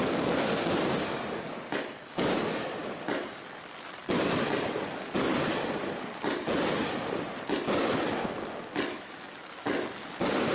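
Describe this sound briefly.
Bright Star Thunder Bomb 100-shot 1.3G firework barrage firing shot after shot.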